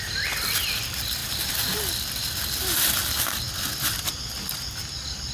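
Insects chirping in a steady pulsing rhythm, about four chirps a second, over a low outdoor rumble, with a short burst of crackly rustling about two and a half seconds in.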